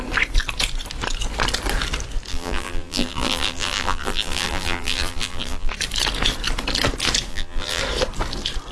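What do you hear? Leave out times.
Close-miked crunching and chewing of cooked crustaceans: shells cracking and being pulled apart by hand and bitten, in a dense, continuous run of sharp crackles and clicks.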